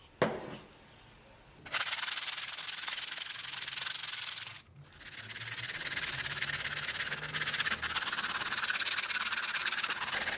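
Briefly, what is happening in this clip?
Wooden hand-saw handle clamped in a vise, being sanded by hand with sandpaper.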